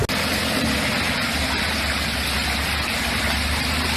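Suzuki 4x4's engine running steadily at low revs, over the even rush of stream water flowing around the rocks.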